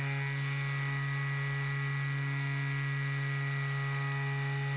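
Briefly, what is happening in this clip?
Electric motor and propeller of a Sonic 185 RC motor glider, heard from a camera on the plane, running steadily at one constant pitch: a loud, even buzz.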